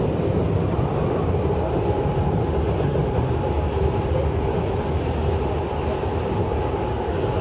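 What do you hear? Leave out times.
Osaka Municipal Subway Midosuji Line 21 series train running at speed, heard from inside the car: a steady loud rumble of wheels on rail and running gear.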